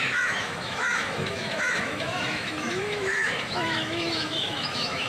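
Birds calling outdoors: one bird gives short, loud calls about once a second, over fainter chirping from other birds.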